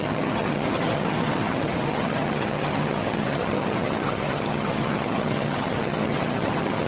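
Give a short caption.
Whitewater rapids of the Yellowstone River rushing over and around boulders, a steady, unbroken rush of water.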